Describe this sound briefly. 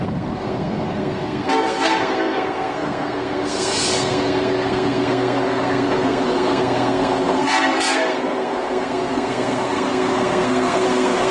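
Loaded coal train passing.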